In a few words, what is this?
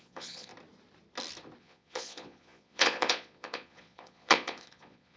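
ratchet wrench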